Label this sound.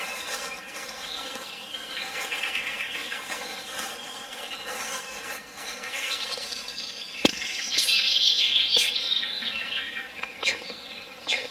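bird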